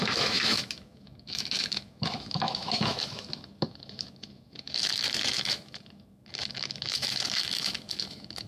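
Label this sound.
plastic film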